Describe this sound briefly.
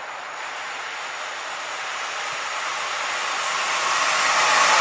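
Siemens Vectron electric locomotive (DB Cargo X4EC) hauling a container freight train, approaching at speed without stopping. The rolling and running noise grows steadily louder as it nears.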